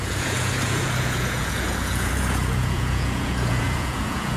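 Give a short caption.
Beach ambience: a steady low rumble under a soft hiss of wind and small waves lapping at the shore.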